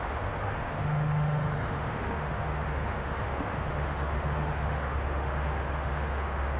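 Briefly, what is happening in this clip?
Shallow river water flowing over a rocky bed: a steady, even rush of water with a low rumble underneath.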